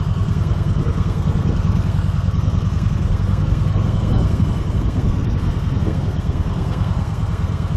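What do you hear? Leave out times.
Kawasaki Vulcan 1700 Voyager's V-twin engine running steadily under way with a deep, even rumble.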